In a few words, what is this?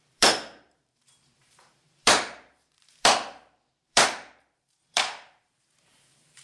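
hatchet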